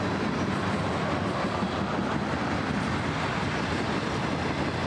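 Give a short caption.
Manifest freight train of mixed cars (tank cars, covered hoppers, boxcars, autoracks) rolling steadily past: the even rumble and clickety-clack of steel wheels on the rails.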